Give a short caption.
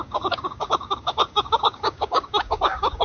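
Chukar partridges calling.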